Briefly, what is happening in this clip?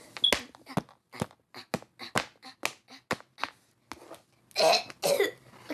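A run of quick, irregular sharp clicks and taps.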